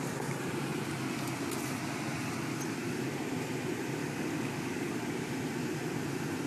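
Steady hum of engine and road noise inside a moving car's cabin, with two faint clicks near the start.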